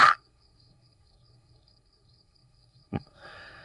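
The last syllable of a man's speech, then a quiet pause under faint, steady high chirping of night crickets. About three seconds in comes a short vocal sound, followed by a soft breath.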